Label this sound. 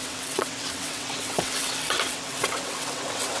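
camera handling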